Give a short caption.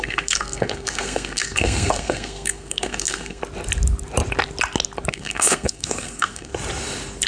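Close-miked mouth sounds of licking thick coconut yogurt off a finger: a dense, irregular stream of wet smacks, sucks and lip clicks.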